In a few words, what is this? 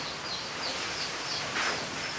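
bird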